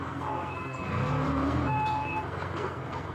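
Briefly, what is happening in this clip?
Hyundai forklift manoeuvring.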